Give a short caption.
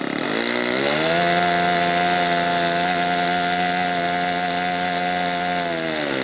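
Ugly Stick RC airplane's .70-size two-stroke glow engine running on the ground with the propeller turning.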